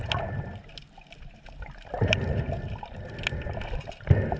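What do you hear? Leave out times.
Seawater sloshing and gurgling, broken by many irregular clicks and knocks.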